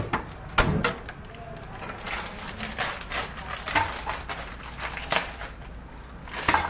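Scattered light clicks and knocks of cookware and utensils being handled at a stove, with a sharper knock about half a second in.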